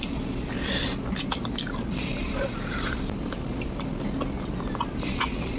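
Close-miked eating of spicy chicken feet: wet chewing, lip smacks and sucking, with many small sharp clicks and short hisses, over a steady low rumble.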